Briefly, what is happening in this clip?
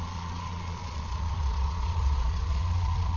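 Oreck Orbiter orbital floor machine running as it scrubs carpet.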